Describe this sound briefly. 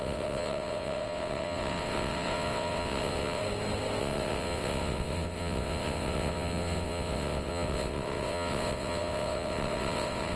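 Ministock speedway race car's engine heard from inside the cockpit, running hard and rising and falling in pitch over and over as the driver accelerates and eases off around the oval.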